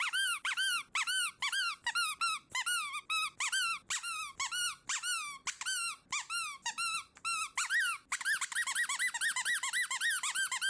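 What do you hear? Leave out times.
Rubber duck toy squeaked over and over. A few short, even-pitched squeaks come first.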